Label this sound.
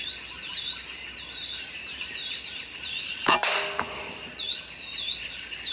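gunshot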